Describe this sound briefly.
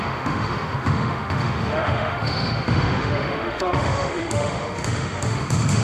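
Basketball being dribbled on a hardwood gym floor, a run of sharp, irregular bounces, with voices talking in the background and a few short high squeaks.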